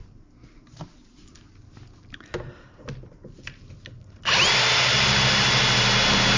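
A few light clicks and knocks as a hinge-drilling jig is set against the edge of a wooden cabinet door. About four and a half seconds in, a drill spins up and runs steadily at speed for about two and a half seconds, boring into the door through the jig's guide.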